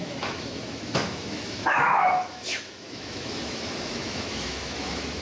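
A single dog bark a little over one and a half seconds in, with a few short sharp clicks around it.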